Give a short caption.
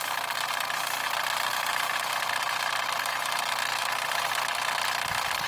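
Mamod SP4 model steam engine running steadily at speed while driving a toy cement mixer through drive bands, its mechanism giving a fast, even patter.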